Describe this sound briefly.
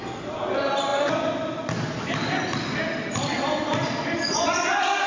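A basketball bounces and dribbles on a gym's wooden floor during a game, with players' voices calling out and echoing in the large hall.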